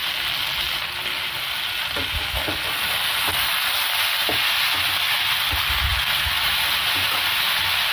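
Sliced ivy gourd sizzling as it is sautéed in oil in a kadai and stirred with a spatula, with a few short knocks of the spatula against the pan.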